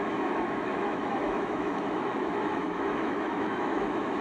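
Fire engine running steadily: a constant even noise with a faint hum, and no clear knocks or breaks.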